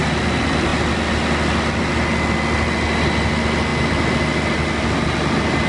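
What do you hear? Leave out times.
Caterpillar 3456 inline-six diesel generator set running steadily at constant speed, a deep even drone with a steady high whine over it.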